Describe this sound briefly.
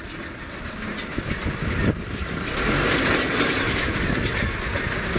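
Wind rumbling and gusting on the microphone outdoors, with clicks of camera handling.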